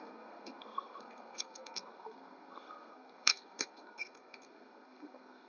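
Handlebar stem bolts being tightened by hand: a scatter of small, sharp clicks and ticks from the tool and hardware, the loudest about three seconds in.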